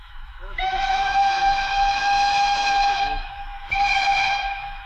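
Steam locomotive whistles: one long blast of about two and a half seconds, then a second, shorter blast about a second later. This is the whistle exchange between the train's engines and the banking engine, a signal before a steam train starts away.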